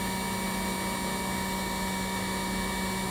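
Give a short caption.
Electric heat gun running with a steady blower hum while it shrinks the tubing of a heat-shrink butt connector onto a wire.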